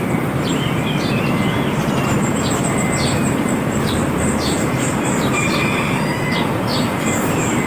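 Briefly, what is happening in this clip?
Outdoor garden ambience: small birds chirping with short, scattered high calls over a steady low background rumble.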